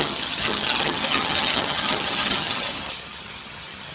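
A sewing machine stitching at a quick, even rhythm for about three seconds, then stopping.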